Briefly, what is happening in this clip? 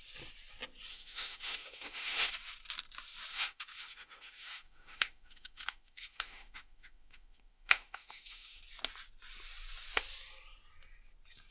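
A sheet of paper being folded by hand: irregular rustling and sliding of the paper, with crisp creasing strokes and small clicks as the folds are pressed flat.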